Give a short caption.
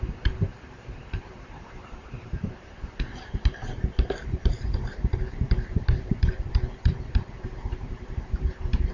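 Stylus pen tapping and stroking on the touchscreen of an HP TouchSmart tm2 laptop while sketching.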